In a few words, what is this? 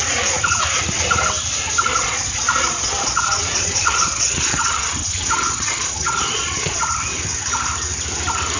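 hand milking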